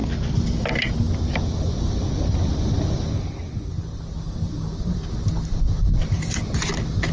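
Light handling clicks and taps from a plastic bait cup and its lid on a boat's bait tray: a couple of sharp clicks a little over half a second in, and a quick run of small clicks near the end. Under them runs a low, steady rumble.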